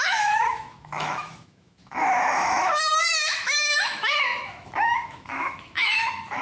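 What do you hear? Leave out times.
Puppies whining and yipping.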